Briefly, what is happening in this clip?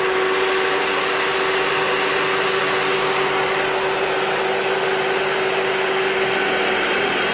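Bosch benchtop drill press motor spinning up, running steadily while a 3 mm bit drills through a small plywood plate.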